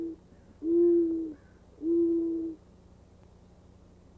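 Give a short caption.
Dove cooing.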